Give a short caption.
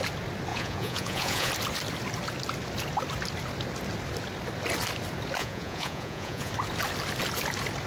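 Gold pan being swirled and dipped in shallow water while panning down gravel: faint sloshing and trickling of water over the pan, with short splashes and clicks now and then.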